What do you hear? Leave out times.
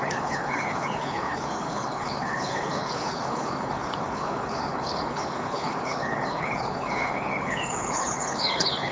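Suburban outdoor ambience: a steady background hum of distant noise, with birds chirping and calling on and off throughout.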